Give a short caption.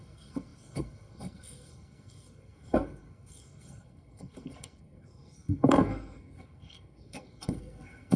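Screwdriver and rusty steel parts of an old laminator clinking, scraping and knocking against each other and the wooden bench as the roller ends and end bracket are pried apart. Irregular clicks throughout.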